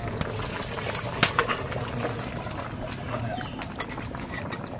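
Large aluminium pot of mutton curry boiling hard over a wood fire: a steady bubbling hiss with scattered pops and clicks, one sharper click about one and a half seconds in.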